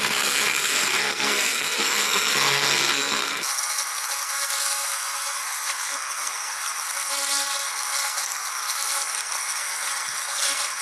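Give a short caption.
A 700 W fiber laser cleaning torch ablating rust from a steel chisel at full power, pulsing at 1000 Hz: a loud, steady crackling hiss.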